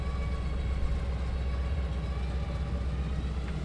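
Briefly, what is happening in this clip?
Vehicle engine running with a deep, steady hum, its pitch rising and falling slowly as the revs change.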